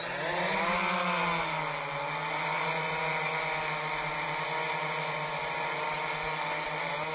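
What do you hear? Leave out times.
Motors and propellers of a VTOL fixed-wing model plane in flight.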